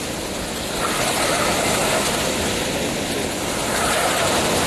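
Sea surf washing and breaking in the shallows, a steady rushing noise with a low rumble underneath, swelling slightly about a second in and again near the end.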